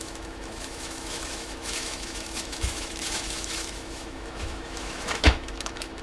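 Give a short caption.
Hands handling a plastic bag and packaging on a table: quiet rustles and three soft knocks.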